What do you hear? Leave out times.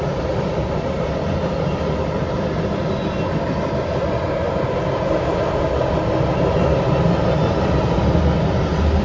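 Norfolk Southern double-stack intermodal freight cars rolling steadily across a grade crossing: a continuous rumble of wheels on rail, heard through the windshield of a car stopped at the gates.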